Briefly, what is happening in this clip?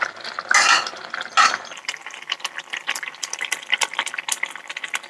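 Coconut gravy simmering and bubbling in a clay pot.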